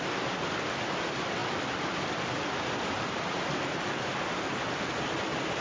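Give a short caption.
Small mountain stream rushing over rocks and little cascades.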